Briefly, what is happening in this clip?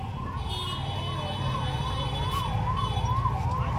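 Emergency vehicle siren sounding a fast yelp.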